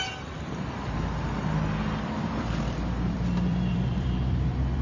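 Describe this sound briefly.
Road and engine noise of a moving taxi, heard from inside the car.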